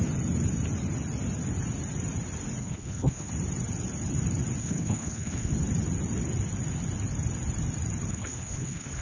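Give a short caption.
Crickets chirring in one steady, high-pitched drone, with a low, uneven rumble underneath that swells and fades.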